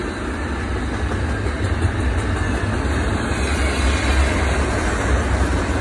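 Double-stack intermodal container cars rolling past on the rails: a steady rumble of wheels on track.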